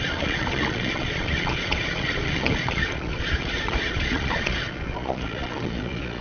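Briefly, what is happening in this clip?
Steady hiss of a fishing boat on the water, with a few faint small knocks and clicks.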